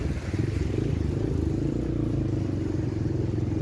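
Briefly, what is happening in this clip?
Motorcycle engine running steadily, heard from on the bike as it rides through floodwater.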